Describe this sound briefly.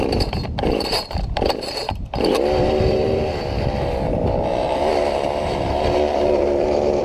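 33cc Homelite two-stroke chainsaw engine on a homemade motorized bicycle: a few sharp knocks and short bursts.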